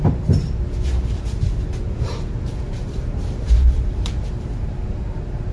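A few soft taps, scrapes and handling noises over a faint steady hum, with a dull low thump a little before three and a half seconds in.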